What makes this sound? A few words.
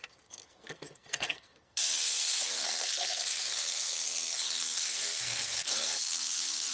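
power ratchet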